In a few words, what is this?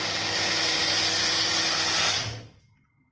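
blender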